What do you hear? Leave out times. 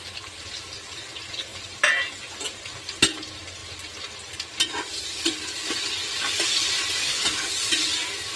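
Sliced onions and whole spices sizzling in hot mustard oil in an aluminium pressure cooker, with a steel ladle scraping and clicking against the pot as they are stirred.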